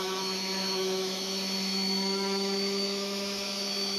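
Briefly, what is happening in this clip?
DeWalt random orbital sander running steadily while sanding a wooden 2x4 railing: a steady motor hum with the hiss of the sanding pad on the wood.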